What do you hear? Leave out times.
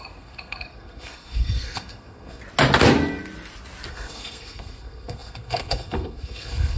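Scattered kitchen handling sounds.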